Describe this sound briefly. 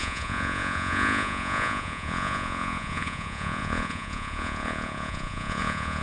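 Dirt bike engine running under way, its pitch rising and falling as the throttle opens and closes, with a steady rush of noise over it.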